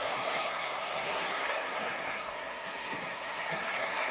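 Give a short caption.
A JR Freight EF210 electric locomotive drawing nearer.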